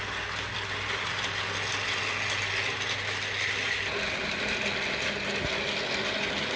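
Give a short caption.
Battery-powered Tomy toy trains running on plastic track: a steady whir from the small geared motors with a rattling clatter of wheels on the track.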